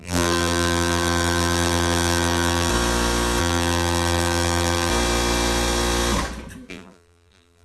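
Air compressor starting abruptly and running at a steady, loud pitch for about six seconds, then switched off and winding down.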